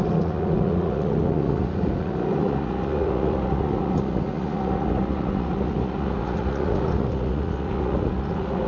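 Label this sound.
boat engine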